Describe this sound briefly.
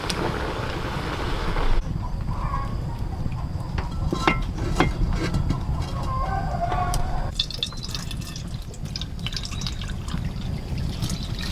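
Liquid poured into a black wok over a wood fire, with scattered crackles.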